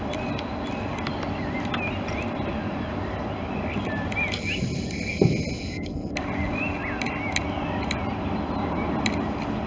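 Diesel locomotive's engine running low and steady as it creeps slowly forward, with birds chirping throughout and a few sharp clicks.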